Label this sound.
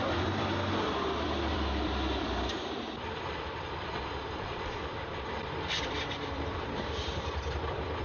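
truck engine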